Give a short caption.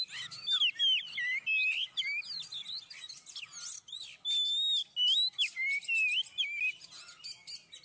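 Oriental magpie-robin singing: quick, varied whistled phrases that rise and fall in pitch, in bursts with short pauses, mixed with sharp clicking notes.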